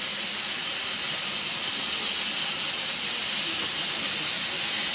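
Steady hiss of steam from a Kerr Stuart Wren-class narrow-gauge saddle-tank steam locomotive, heard close up on its footplate and growing slightly louder.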